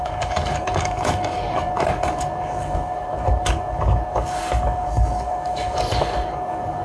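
Small screwdriver turning out the screws of a plastic laptop drive-bay cover: faint, irregular clicks and ticks of metal on plastic, with a few sharper clicks.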